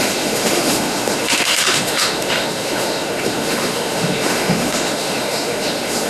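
Kittens' claws scratching and skittering on a cardboard scratcher and tile floor in a quick burst about one and a half seconds in, with a few lighter ticks later, over a steady background hiss and faint hum.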